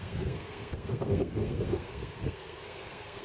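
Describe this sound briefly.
Wind buffeting the camera microphone in irregular gusts over a steady hiss of surf breaking on a sandy beach.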